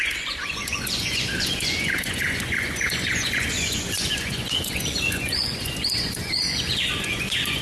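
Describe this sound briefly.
Songbirds chirping and singing throughout, with scattered sharp clicks and snaps of dry wood as sticks are stacked over a small campfire.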